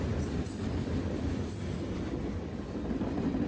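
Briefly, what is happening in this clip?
Freight cars, gondolas and tank cars, rolling past at close range: a steady loud rumble of wheels on rail.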